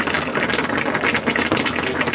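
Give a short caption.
Sukiyaki broth simmering in its pot: a steady bubbling with many small crackles and pops.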